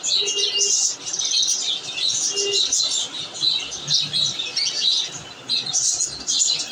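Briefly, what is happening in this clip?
Several budgerigars chattering together in rapid, overlapping short chirps.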